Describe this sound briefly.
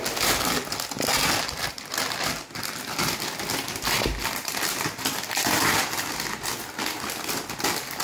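Clear plastic packaging bag crinkling and rustling as it is handled and opened, with several louder crackles along the way.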